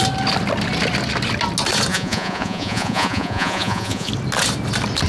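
Water splashing and sloshing in a stainless steel bowl as live blue crabs are handled and washed by hand, with scattered sharp clicks of shells and claws against the bowl.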